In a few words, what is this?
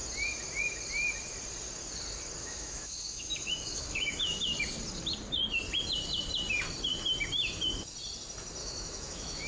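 songbird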